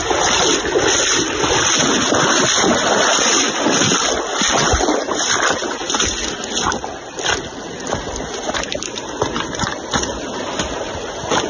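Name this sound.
footsteps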